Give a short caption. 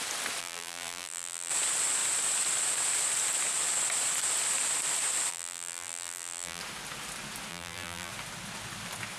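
Steady rain falling in rainforest.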